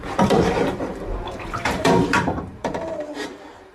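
Metal ladle working in a pot of chicken broth, knocking against the pot twice, about half a second and one and a half seconds in, with liquid moving between.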